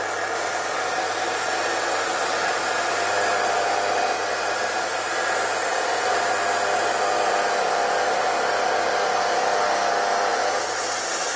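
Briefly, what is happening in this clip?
DeWalt D28730 14-inch abrasive chop saw cutting through a WF 150 steel I-beam: a continuous grinding roar of the abrasive wheel on steel, the 2300-watt motor straining under heavy feed pressure but keeping running.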